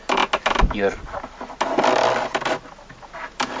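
Wooden adjusting peg under a hand quern twisted by hand: a few short wooden clicks, then a creaking scrape about two seconds in. Turning the peg shortens a string that raises or lowers the upper millstone, setting how fine or rough the meal is ground.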